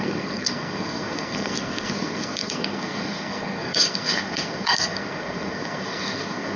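Light clicks and clinks of toy metal cookware being handled: tongs and utensils tapping and knocking against each other. There are a few scattered sharp ticks, bunched near the middle, with the loudest about four and a half seconds in.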